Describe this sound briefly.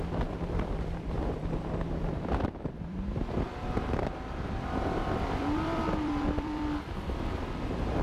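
Nissan Xterra's engine running under load while driving through dune sand.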